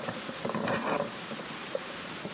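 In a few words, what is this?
monkey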